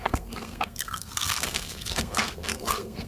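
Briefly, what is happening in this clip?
Close-miked crunching and chewing of crispy seasoned fried chicken (bhc Bburinkle): many sharp, irregular crunches of the coating as it is bitten and chewed, with wet mouth sounds.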